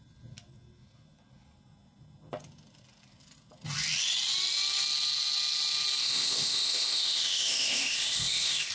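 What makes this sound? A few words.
gear motor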